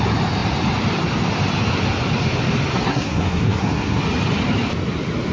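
Rumble of a train running away down the track, wheels on rail, a steady noise that slowly fades.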